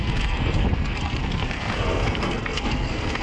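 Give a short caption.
A Rocky Mountain Slayer mountain bike descending a rough trail: tyres rolling over dirt and stones and the bike rattling, with many sharp knocks and wind rushing over the GoPro's microphone.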